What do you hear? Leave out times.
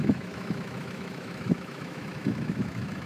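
Steady outdoor vehicle noise.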